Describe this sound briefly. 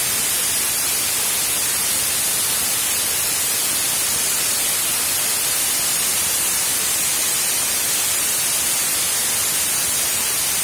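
Sandblasting nozzle blasting abrasive onto metal pipe frames: a loud, steady, even hiss.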